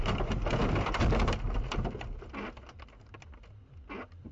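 Car ploughing off the road into snowy woods: a loud rush of snow, branches and brush striking the body for about two seconds, then dying away into scattered ticks and scrapes.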